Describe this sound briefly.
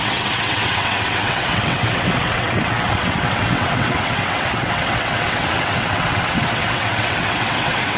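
Tractor-driven thresher (a ragi threshing machine) running steadily as it threshes horse gram plants.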